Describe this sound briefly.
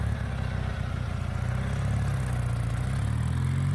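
1951 Douglas 90 Plus replica's 350cc flat-twin engine running, mostly at idle with the revs rising and falling now and then.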